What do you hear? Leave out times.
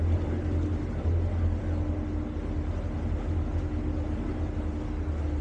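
Tour boat's motor running steadily on the river: a constant low drone with a steady hum above it.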